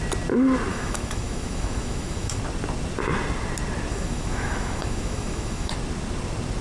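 Scattered sharp clicks of plastic LEGO bricks being handled and pressed together, about seven separate clicks spread unevenly. A brief low vocal sound about half a second in.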